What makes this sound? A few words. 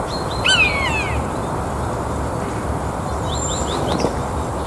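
buzzard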